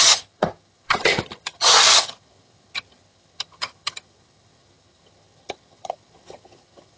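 Cordless electric ratchet spinning out valve cover bolts in two short bursts, each about half a second long. After that come scattered light clicks and taps as parts are handled.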